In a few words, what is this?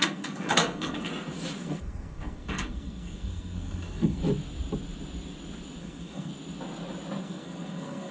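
powder coating gun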